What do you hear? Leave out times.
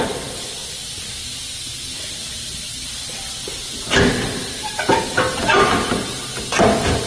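Metal underbody splash shield being unhooked from its front hooks and lowered: two bursts of sheet-metal knocks, clanks and scrapes.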